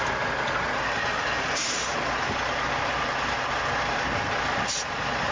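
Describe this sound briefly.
Detroit Diesel Series 60 12.7 L inline-six diesel of a Freightliner C120 semi tractor running steadily.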